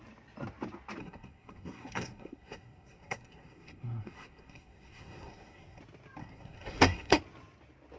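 Handling noise of a car's rubber door seal being pulled off the pillar: scattered clicks and rustles, with two sharp knocks close together about seven seconds in.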